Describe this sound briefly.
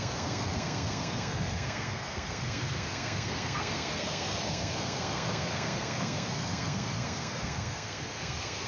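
Sea surf breaking and rushing on a shingle beach, a steady loud wash of noise, with wind buffeting the microphone into a low rumble.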